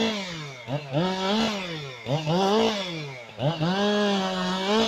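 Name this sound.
chainsaw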